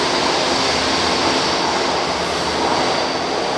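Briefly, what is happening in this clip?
São Paulo Metro train running along the underground station platform: a steady, loud rumble of wheels and running gear.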